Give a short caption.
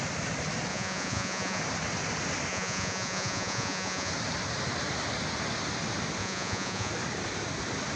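Fast mountain river in whitewater, pouring out over a concrete weir and down a rocky bed: loud, steady rushing water with no change in strength.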